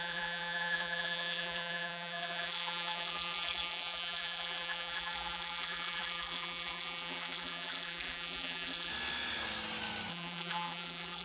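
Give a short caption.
Table saw running and cutting through a wooden blank pushed along an angle-cutting sled jig, a steady loud whine with a low hum.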